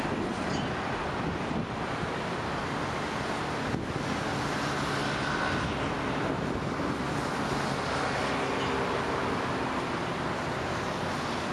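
Wind buffeting the microphone over steady road traffic, with an engine's hum coming through in the middle.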